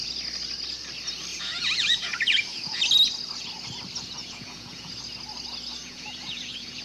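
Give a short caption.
Wild birds chirping and singing, many short calls over a steady high trill.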